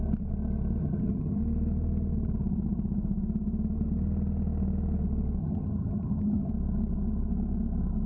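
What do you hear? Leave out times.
Yamaha XT 600's single-cylinder four-stroke engine running under the rider.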